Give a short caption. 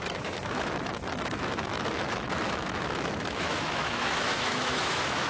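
Wind buffeting the microphone of a camera on a moving motorcycle, with the engine running steadily underneath.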